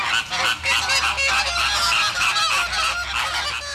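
A flock of flamingos honking, many short calls overlapping in a continuous chorus.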